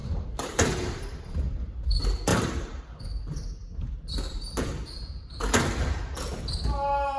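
Squash rally: the ball strikes rackets and the walls about once a second, each hit ringing in the enclosed court, with short high squeaks of shoes on the wooden floor between the hits. Near the end comes a longer pitched squeal.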